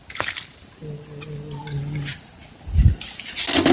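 A short burst of clattering knocks near the end, the loudest sound, like things being handled or bumped. Earlier, a steady low drawn-out tone lasts about a second.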